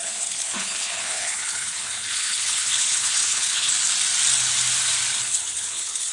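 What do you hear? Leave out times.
A 30-year-old BTTB TT-scale model diesel locomotive running along the track.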